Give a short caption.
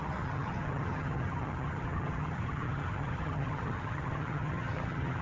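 Outdoor town ambience.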